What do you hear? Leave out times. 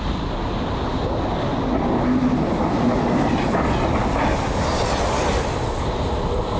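Car driving along a road.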